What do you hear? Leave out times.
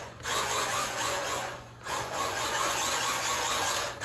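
Small brushed 380 electric motor and gears of a 1/16 RC drift car whining under throttle.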